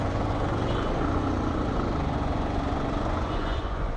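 Motorcycle engine running steadily while being ridden along a road, with road and traffic noise around it.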